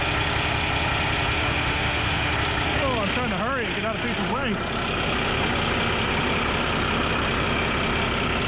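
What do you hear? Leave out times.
Heavy diesel truck engine idling steadily close by.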